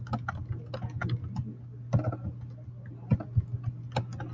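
Computer keyboard keys clicking in quick, irregular runs as text is typed, over a low steady hum.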